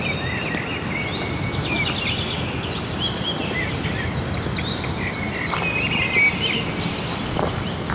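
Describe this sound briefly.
Several songbirds chirping and trilling in forest, over a steady low background noise.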